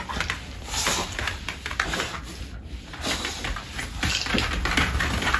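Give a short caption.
A medium-sized mixed-breed dog's claws clicking and scrabbling on a hard floor in quick, irregular taps as the excited dog moves about.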